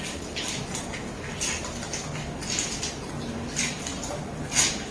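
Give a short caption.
A lemon half being squeezed and twisted on a fork over a small bowl.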